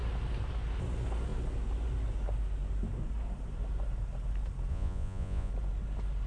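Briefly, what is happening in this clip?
Mitsubishi L300 Delica van's engine running as the van crawls over a rough bush track.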